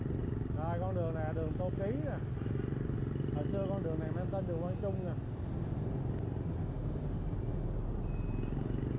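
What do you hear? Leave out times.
Riding a motor scooter in dense city motorbike traffic: a steady low rumble of engine and road noise, with other motorbikes and cars passing.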